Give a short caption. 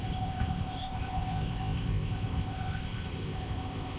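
Street traffic noise, mostly small motorbike engines running and passing.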